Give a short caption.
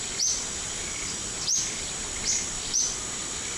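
Outdoor ambience of a steady high insect drone.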